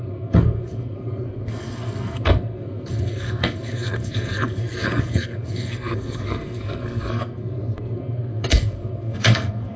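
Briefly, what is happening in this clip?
A few sharp knife knocks on a wooden cutting board as squid is cut.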